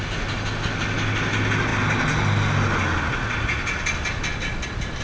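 A motor vehicle passing on the road, its engine hum and tyre noise swelling to a peak about two and a half seconds in and then fading away. A few light clicks follow near the end.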